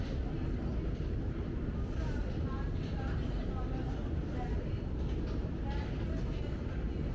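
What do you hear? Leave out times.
Steady low rumble of a very deep, long metro escalator running, with faint voices over it.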